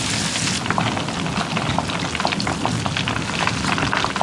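Breaded fish fillets deep-frying in hot oil: a steady, faint crackle of many small irregular pops as the fillets are turned and lifted with tongs.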